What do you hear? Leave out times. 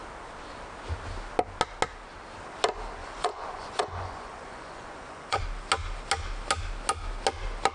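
Hammer driving nails into wood.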